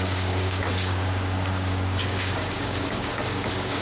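Red cotton shop rag wiping and drying a plastic headlight lens just treated with carburetor cleaner: faint soft rubbing strokes over a steady low hum.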